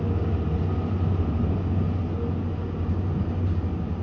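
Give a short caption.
Inside a TW6000 Stadtbahn light-rail car running along the track, with a steady low hum and rumble of the drive.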